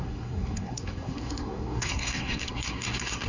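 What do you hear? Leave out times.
Jewelry pliers and metal jump rings clicking against wire-linked glass beads and chain links as a necklace strand is handled: a few faint clicks.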